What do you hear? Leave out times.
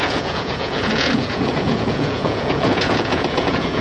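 Narrow-gauge train running along snowy track, its wheels clattering with irregular clicks over the rails.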